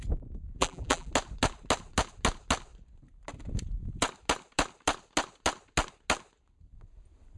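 Handgun fired rapidly in two strings of about eight shots each, three to four shots a second, with a pause of about a second and a half between them: sixteen shots in all on a USPSA stage.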